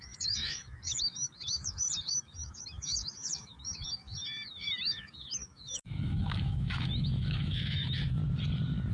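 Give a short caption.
Many small birds chirping in quick, overlapping calls.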